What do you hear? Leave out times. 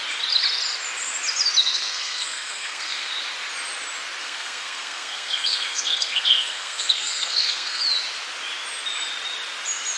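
Birdsong: several small birds chirping in short, quick calls, one after another, over a steady background hiss.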